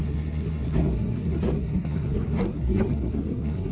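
Suzuki Hayabusa's inline-four engine running on its stand through a Yoshimura exhaust, held at idle to light throttle with a steady, deep, loud exhaust note.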